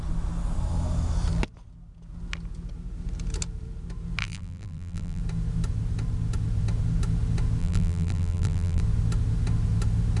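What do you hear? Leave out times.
A 2000 Chevrolet Silverado's 4.8 L V8 is heard from inside the cab, running at low speed through a muffler with its fiberglass packing removed.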